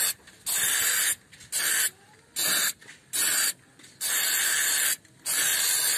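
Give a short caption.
Aerosol spray-paint can hissing in many short bursts.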